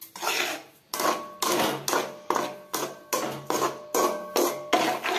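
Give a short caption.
Steel spoon stirring carrot paste and sugar in a metal pot, scraping and knocking against the pot in quick strokes.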